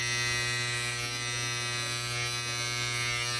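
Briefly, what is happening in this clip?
Corded electric hair clippers running with a steady buzz while cutting hair short.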